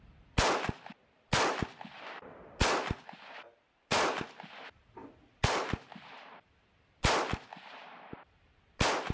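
Seven rifle shots from a bolt-action .204 Ruger, each a sharp crack with a short ringing tail, coming one to two seconds apart.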